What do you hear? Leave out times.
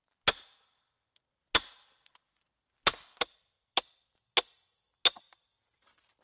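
Sledgehammer striking steel splitting wedges driven into a pine log.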